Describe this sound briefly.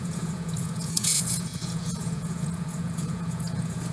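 A person chewing a mouthful of nachos close to the microphone: soft wet chewing and small clicks.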